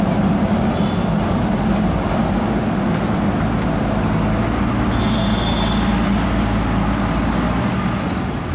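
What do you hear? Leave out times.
JCB 3DX backhoe loader's diesel engine running under load.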